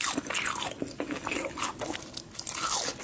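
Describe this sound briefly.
Close-miked biting and chewing of crispy french fries: a steady run of crunches one after another.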